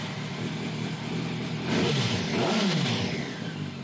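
Motorcycle engines running. They swell loudly about two seconds in and again near three seconds, the pitch rising and then falling.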